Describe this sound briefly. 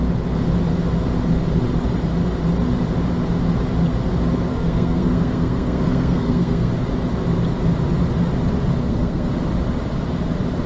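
A car's engine and tyres rumbling steadily, heard from inside the cabin while it drives along at road speed.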